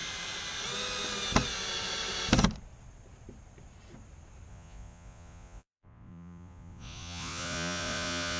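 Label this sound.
cordless drill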